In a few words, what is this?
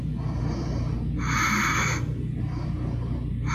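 breathing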